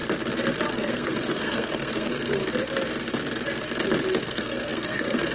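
Water heating in the glass lower bowl of a Bodum Pebo vacuum coffee maker on an electric stovetop, not yet at the boil. Bubbles form and collapse on the hot glass, giving a steady hiss and hum scattered with small ticks and crackles.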